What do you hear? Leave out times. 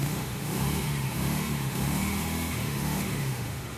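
A small motorcycle engine revving, its pitch wavering up and down.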